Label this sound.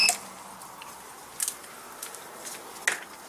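UPS beeper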